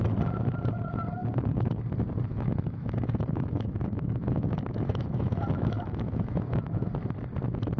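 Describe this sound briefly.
Wind buffeting the microphone of a camera on a mountain bike ridden along a muddy forest trail, with frequent small knocks and rattles as the bike jolts over the ground.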